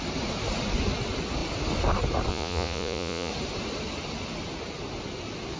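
Hurricane-force wind and driving rain, a loud steady rush that buffets the microphone with a rumbling low end, swelling a little about two seconds in.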